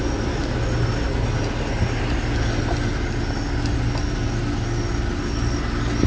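A car's engine idling with a steady low hum.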